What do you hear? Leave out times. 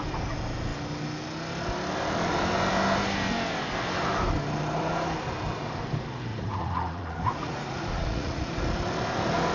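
2009 Volvo C30 T5's turbocharged inline five-cylinder engine, heard through engine and exhaust microphones, revving up and down again and again as the car is driven hard through an autocross course, with tire noise and squeal in the turns.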